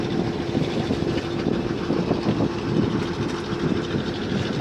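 Fishing boat's engine running with a steady hum.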